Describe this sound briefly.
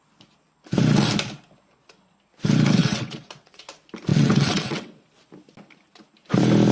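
Stihl FR 3000 backpack brush cutter engine being pull-started after nine months' storage: it fires briefly and dies on five pulls.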